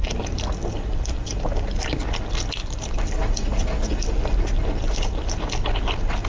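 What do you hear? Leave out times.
Close-miked eating.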